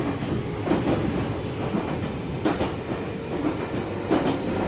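Meitetsu 5000 series electric train heard from inside the car while running: a steady rumble with a faint motor hum, and wheels clicking over rail joints about once a second. The running sound is that of the older 1000 series Panorama Super.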